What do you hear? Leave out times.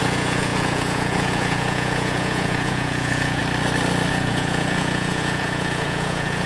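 REDVERG RD-SB60/950BS-E petrol snowblower running steadily under load, its engine holding an even pitch while the auger and impeller throw snow out of the chute.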